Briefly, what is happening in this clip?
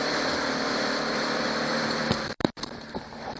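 Johnson 90 hp V4 two-stroke outboard running steadily with the boat under way, its steady engine note under the rush of water and wind.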